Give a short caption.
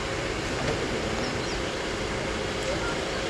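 Steady hum and hiss of an idling vehicle engine, with a few faint, short bird chirps.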